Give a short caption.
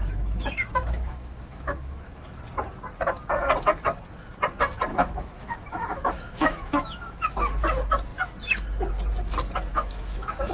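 A small flock of Rhode Island Red chickens clucking as they feed.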